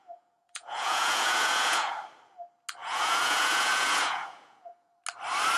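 Handheld hair dryer switched on and off three times: each time a click, the motor whining up in pitch to full speed and blowing for about a second and a half, then winding down.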